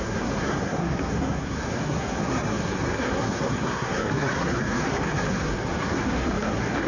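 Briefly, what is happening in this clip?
Continuous loud rush of wind over the camcorder microphone, mixed with snowboards sliding and scraping over snow as riders descend the slope.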